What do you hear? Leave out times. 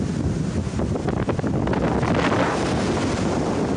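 Strong wind blowing across the microphone over breaking ocean surf, a steady low rumbling wash.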